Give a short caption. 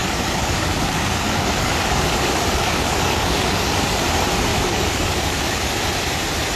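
Waterfall rushing: a steady, even wash of falling-water noise.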